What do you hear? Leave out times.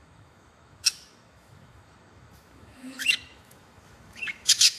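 Budgerigars chirping.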